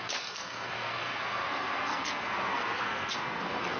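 Sharp click about a third of a second in, with a few fainter ticks later, from hands working at a uPVC porch window frame. Under it runs a steady rush like road traffic, swelling slightly through the middle.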